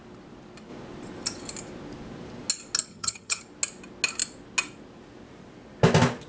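Sharp clinks of a kitchen utensil against a mixing dish: a couple of light taps, then a quick run of about eight clinks, then a louder knock near the end, over a faint steady hum.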